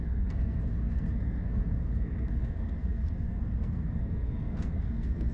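Steady low rumble of a moving Tokaido Shinkansen bullet train heard from inside the passenger cabin, with a few faint clicks.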